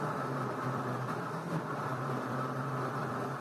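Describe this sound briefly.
Countertop blender running, pureeing chopped guava and tomatoes with a little water.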